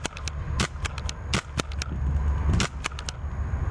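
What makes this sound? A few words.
paintball gun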